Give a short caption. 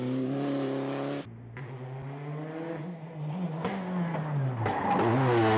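Rally car engines revving hard and changing gear as the cars race past at speed, pitch climbing and dropping with each shift. Several passes follow one another.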